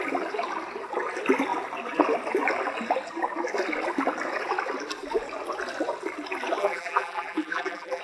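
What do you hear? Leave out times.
A shallow stream running steadily, a constant trickling water sound without any low rumble.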